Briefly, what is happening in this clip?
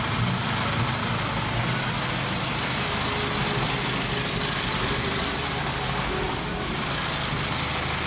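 A car engine idling steadily, a constant low hum with no change in speed.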